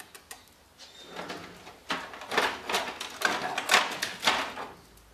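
Small packaging being handled and unwrapped by hand: a few light clicks, then about three seconds of irregular crinkling and rustling, which stop shortly before the end.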